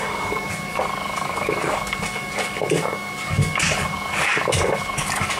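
A man drinking beer from a pint glass: faint swallowing and breathing, a handful of soft separate noises over a few seconds.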